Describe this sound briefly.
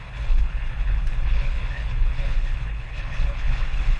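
Steady deep wind rumble on the camera's microphone, mixed with tyre and drivetrain noise from a mountain bike riding fast down a dirt trail.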